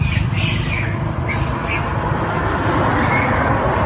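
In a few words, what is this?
animal calls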